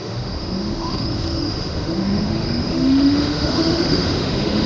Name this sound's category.
Soundscapes > Urban